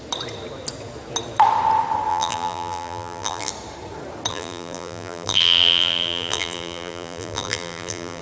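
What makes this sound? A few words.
water drip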